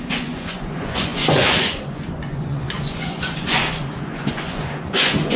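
Scattered light knocks, clinks and rustles of handling in a blacksmith's shop as a hot axe blank is laid on the anvil, over a faint low steady hum; no hammer blows.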